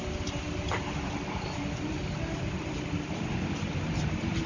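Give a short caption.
City street traffic: cars driving past with the steady low noise of engines and tyres.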